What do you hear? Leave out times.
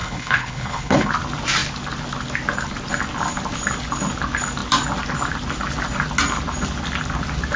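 Metal ladle knocking and scraping against an aluminium wok while stirring chicken curry.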